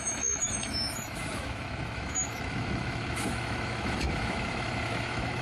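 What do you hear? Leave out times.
Mack LEU garbage truck with a Labrie Helping Hand automated arm at work: the engine and hydraulics hum steadily while the arm dumps a cart, with a couple of sharp knocks.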